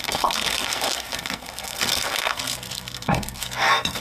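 Plastic wrap crinkling and tearing as it is peeled off a packaged meat tray, with many small crackles and clicks. There is a short squeak about half a second in and a sharp knock a little past three seconds.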